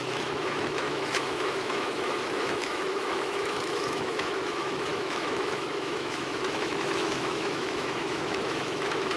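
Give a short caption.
Wind and tyre noise from a road bicycle rolling along a paved road, picked up by a camera mounted on the bike: a constant hum with scattered small clicks.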